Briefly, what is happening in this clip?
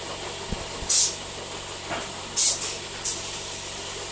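Palletiser for 4-litre metal cans running with a steady machine hum, its pneumatic valves venting air in short, sharp hisses.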